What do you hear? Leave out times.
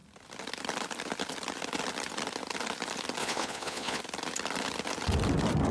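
Steady rain falling.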